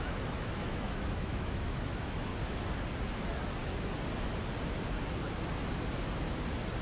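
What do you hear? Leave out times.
Iguaçu Falls: huge cascades of water plunging into the gorge close by, a loud, steady rush of falling water with no letup.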